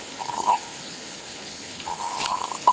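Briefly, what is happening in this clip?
Frogs calling.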